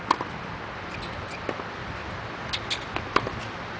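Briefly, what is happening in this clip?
Tennis balls struck by rackets and bouncing on a hard court during a rally: sharp pops at irregular intervals, over a steady background hiss.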